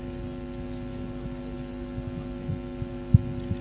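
Steady electrical hum from a sound system, with a few soft low thumps and one sharper thump a little past three seconds in.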